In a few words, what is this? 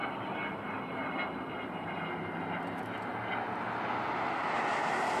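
jet aircraft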